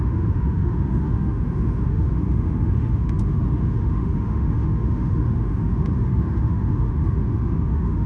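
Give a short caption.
Airliner cabin noise heard from inside the cabin: a steady, unbroken low rumble of engines and airflow, with a faint steady hum higher up.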